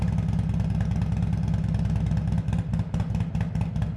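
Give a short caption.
Harley-Davidson Milwaukee-Eight 114 V-twin with an S&S 475C cam idling steadily through a Fuel Moto Jackpot 2-into-1 exhaust, a pulsing exhaust note in the first minute after a cold start.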